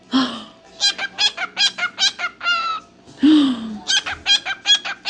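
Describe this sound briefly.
Cockatiel singing: three runs of quick, clipped chirps, each ending in a short held whistle. Between the runs come two short, lower sounds.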